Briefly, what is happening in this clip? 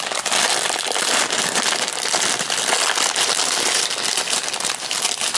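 Black foil blind-bag wrapper crinkling continuously as hands crumple and pull it open to get at the figure inside.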